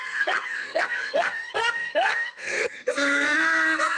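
A person laughing: a run of short, rising "ha" bursts, about two or three a second, then a longer drawn-out laugh about three seconds in.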